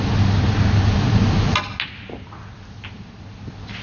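A snooker cue tip strikes the cue ball with a sharp click, and about a quarter of a second later a second crisp click comes as the ball hits. A fainter click follows about a second after that.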